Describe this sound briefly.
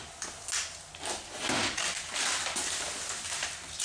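Squeegee scraping over a wet car door window, with scattered knocks and handling noises.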